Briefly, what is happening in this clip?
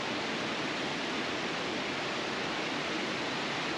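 Fast-flowing rocky river rushing and splashing over boulders in small cascades.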